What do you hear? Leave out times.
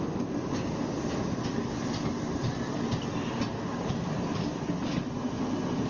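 Small amusement-park roller coaster's cars running along the steel track, heard from on board: a steady, loud rumble of wheels on rails with faint clicks and clatter.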